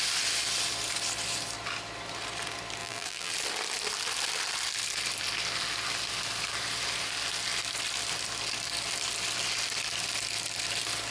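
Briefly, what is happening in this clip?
Twin-shaft shredder's steel blades crunching dry snacks and crinkling a plastic snack bag, over the steady hum of its motor. The crunching comes in several loud stretches with short lulls between.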